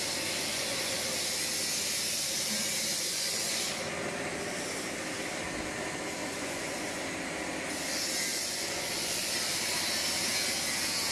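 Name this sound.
metal sculpture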